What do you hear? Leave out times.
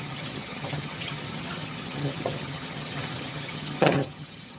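Water running from a kitchen tap onto a pot being rinsed in a metal sink.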